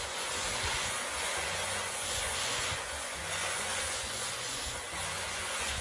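Wide rice noodles coated in soy sauce sizzling in a hot wok while they are tossed and turned with tongs; the sizzle swells and eases as the noodles are lifted and dropped.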